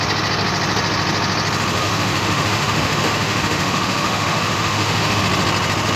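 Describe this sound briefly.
Farm tractor's diesel engine running steadily under load, heard from the driver's seat as it pulls a ridger through potato rows.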